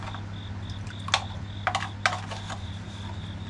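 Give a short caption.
A small spoon clicks and scrapes in a plastic container of salt as salt is scooped and shaken into a bowl of fish soaking in water.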